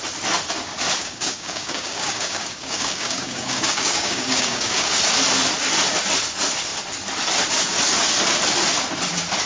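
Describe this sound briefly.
Greater Swiss Mountain Dog puppies scampering and tussling on a plastic tarp and newspaper: continual crinkling and rustling of plastic and paper.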